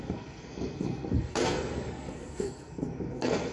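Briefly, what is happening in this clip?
Aerial firework shells bursting: about seven sharp booms at uneven intervals, each trailing off in an echo.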